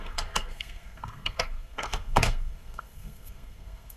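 Typing on a computer keyboard: irregular key clicks, with a louder keystroke about two and a half seconds in.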